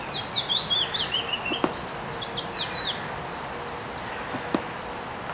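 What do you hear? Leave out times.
Songbird singing three short phrases, each a quick run of notes falling in pitch, over a faint steady outdoor hiss.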